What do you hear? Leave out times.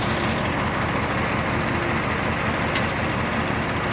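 Heavy diesel earthmoving machinery running steadily: a constant, even engine drone with a fast low throb.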